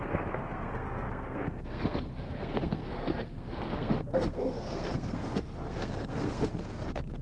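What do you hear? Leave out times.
Wind buffeting an outdoor microphone.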